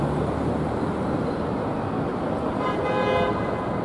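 Street traffic with an approaching tram, and a single short horn toot about three seconds in.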